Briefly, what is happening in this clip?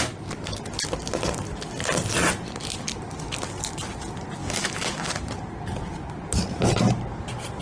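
Cardboard box and plastic wrapping being torn open and handled: a run of irregular rips, rustles and scrapes.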